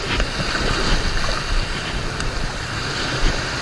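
Wind buffeting the microphone in an uneven low rumble, over small surf washing up onto the sand.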